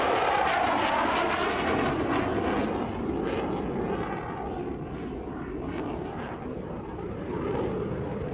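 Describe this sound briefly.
F-16 Fighting Falcon jets flying past at an airshow, loud jet noise.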